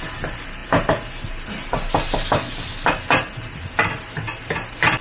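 Wooden spatula scraping and tapping against a metal wok in irregular strokes as it stirs and mashes diced tomatoes with onions and garlic, over a faint sizzle of the sautéing oil.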